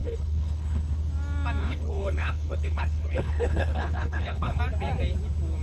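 People talking in Thai over a steady low hum.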